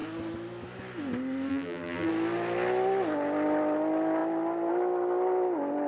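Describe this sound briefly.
Nissan GT-R R35's twin-turbo V6 at full throttle on a drag-strip run, its pitch climbing through the gears. It upshifts several times, the pitch falling sharply at each shift, and the shifts come further apart as the car gains speed.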